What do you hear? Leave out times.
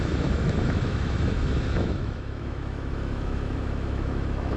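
Honda scooter's engine running as it is ridden over a rough dirt track.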